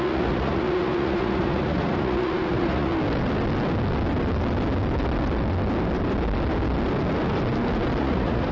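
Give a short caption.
In-flight sound from on board an electric RC model aircraft: heavy wind rush over the onboard camera's microphone, with the electric motor's steady whine coming and going as the throttle is worked.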